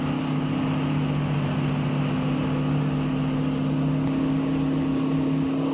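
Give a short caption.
Wakesurf boat's inboard engine running at a steady cruising speed, a constant low drone, over the rush of the churning wake water.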